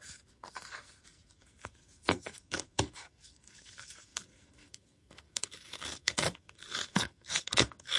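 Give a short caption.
Paper rustling in short separate bursts as sheets of paper stickers are handled and flipped.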